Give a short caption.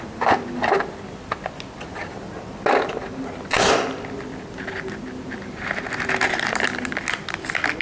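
Rubber balloons cut open with scissors and handled over a bowl of slime, close-miked.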